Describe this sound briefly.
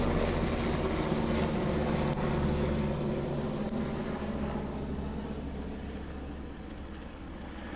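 Airbus AS 332L Super Puma twin-turbine helicopter passing close by.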